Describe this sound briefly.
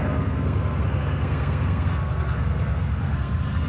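P-51D Mustang's Packard Merlin V-12 engine making a loud, fast pass.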